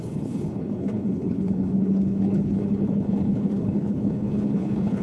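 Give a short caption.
Range Rover P38 driving on a wet, slushy road, heard from inside the cabin.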